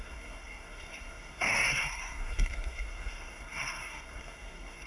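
Low wind rumble on the microphone. About one and a half seconds in there is a short vocal sound from the angler whose pitch falls. A few light clicks follow from hands, lure and fish as the angler unhooks a bass.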